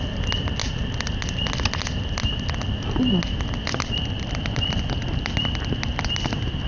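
Wood campfire crackling, with irregular sharp pops, some much louder than others.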